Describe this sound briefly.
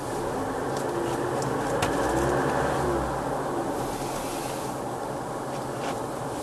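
Steady engine and tyre road noise heard inside a car's cabin while cruising on a highway.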